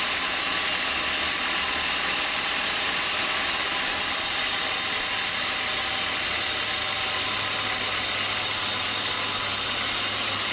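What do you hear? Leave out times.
Band sawmill running with a steady, even noise as its blade saws through a log of hard small-leaf acacia.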